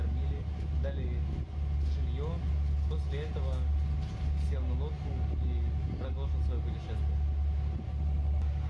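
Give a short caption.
Loud, steady low drone of a passenger boat's engines heard inside its cabin, with a faint steady whine above it and a man's voice talking over it throughout.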